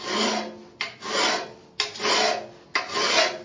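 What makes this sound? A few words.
metal file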